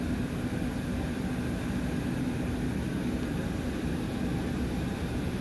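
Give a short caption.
Ship's engine room with its large diesel machinery running, a loud unbroken drone with a steady hum held at one pitch throughout.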